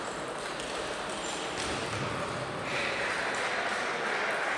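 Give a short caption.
Table tennis balls clicking off bats and the table in a rally, a few sharp ticks over a steady background of hall noise and distant voices.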